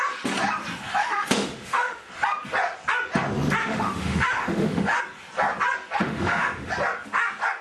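A dog barking repeatedly in short bursts, with a sharp knock about a second in.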